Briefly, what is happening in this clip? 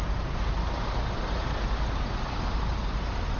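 Steady low rumble of a car's engine and road noise as it slows and sits stopped at an intersection, with traffic passing.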